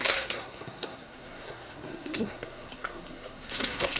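Someone chewing chocolate-covered peanuts with the mouth near the microphone: quiet, irregular crunching crackles, loudest in the first half-second. A faint 'mm' comes about midway.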